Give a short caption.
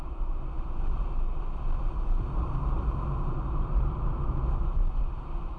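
Car driving at steady speed, heard from inside the cabin: an even low rumble of engine and tyres on the road, with no sudden events.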